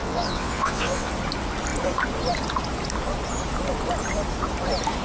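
Birds calling over a lake: many short scattered calls and high chirps over a steady low background, with two sharper calls standing out, about half a second in and near the end.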